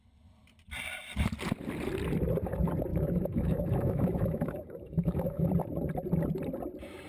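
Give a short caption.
Scuba diver breathing through a regulator underwater.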